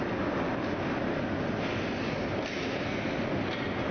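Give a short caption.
Indoor ice hockey game din: a steady rumble of skate blades on the ice, dotted with scattered clacks of sticks and puck, under the chatter of spectators.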